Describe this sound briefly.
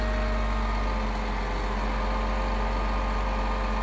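Grapple truck's diesel engine running steadily while its knuckle-boom loader works, the pitch dipping slightly a few times.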